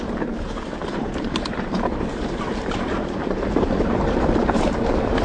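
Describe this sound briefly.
Mountain bike riding down a rough dirt trail: tyres rolling over dirt and stones, with steady rattling and knocking from the bike over bumps.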